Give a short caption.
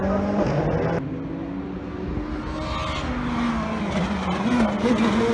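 Rally car engines revving hard on a circuit, the pitch climbing with each gear and dropping at every shift.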